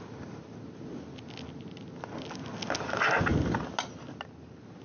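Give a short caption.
Hands handling a metal cutting die, a strip of paper and plastic cutting plates on a craft mat: scattered light clicks, taps and paper rustles.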